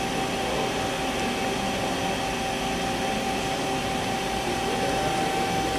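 Powered-up KIWA KNH-426X horizontal machining center standing by, its pumps and fans giving a steady hum with a constant whine.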